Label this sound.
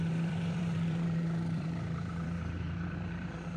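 vehicle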